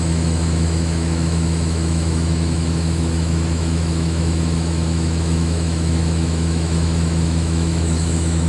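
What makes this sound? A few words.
TIG welder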